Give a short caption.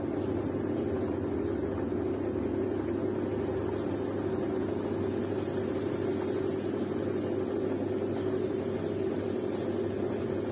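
Zanussi front-loading washing machine running with its drum turning through wet laundry: a steady mechanical hum that does not change.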